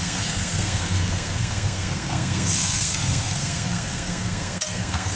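Hot oil and freshly added water sizzling in a steel kadai of hog plum pieces, over a steady low hum, with a stronger hiss a little past the middle. A sharp click near the end as the metal spatula meets the pan.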